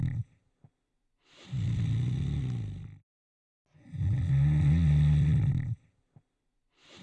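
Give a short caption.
A person snoring loudly.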